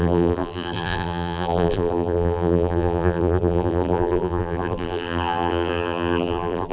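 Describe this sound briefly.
Underwater sound of a diver breathing on an air supply.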